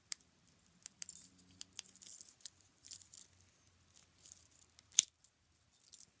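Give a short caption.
Keys on a metal split ring jangling in bursts as an Audi flip-key fob is turned in the hand.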